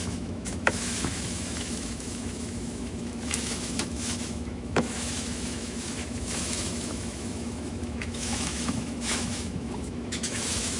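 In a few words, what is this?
hay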